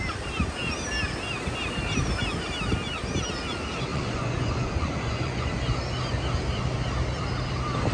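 Birds calling in quick, wavering chirps over a rough rush of wind on the microphone. A low steady hum comes in about three and a half seconds in and stops near the end.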